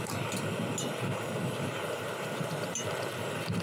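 Metal spoon clinking a few times against a metal mixing bowl while stirring batter, over a steady background hiss.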